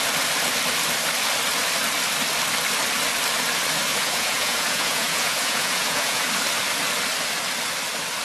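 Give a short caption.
A small creek spilling over stepped rock ledges.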